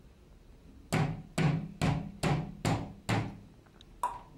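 Plastic toy horse tapped on a wooden tabletop in a steady clip-clop of hoofbeats: six even knocks, a little over two a second, then lighter taps near the end.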